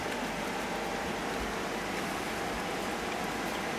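Several baby hedgehogs lapping milk from shallow dishes, a steady dense patter of small clicks.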